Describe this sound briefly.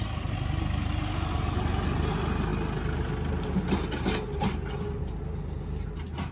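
Massey Ferguson 241 tractor's three-cylinder diesel engine running steadily at work, its sound swelling and easing as the load changes.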